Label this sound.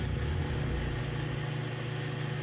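hum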